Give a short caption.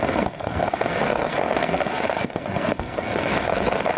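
A fireworks display.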